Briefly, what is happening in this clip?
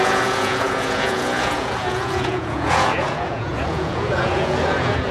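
Pro drift cars, among them a V8 Ford Mustang RTR, running a tandem drift with their engines revving up and down over and over as they slide, over a haze of spinning-tyre noise.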